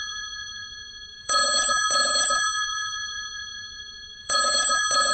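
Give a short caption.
Telephone ringing in a double-ring pattern.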